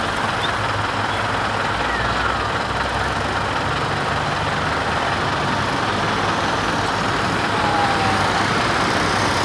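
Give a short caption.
Steady road traffic noise: the low hum of idling and passing car, bus and motorbike engines with tyre noise.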